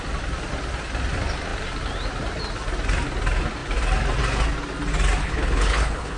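Thai long-tail boat's engine running as the boat passes close by, a steady low rumble that grows louder in the second half.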